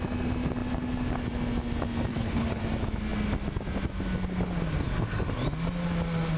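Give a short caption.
Sport motorcycle engine running hard on a racetrack, heard from on the bike with wind rushing over the microphone.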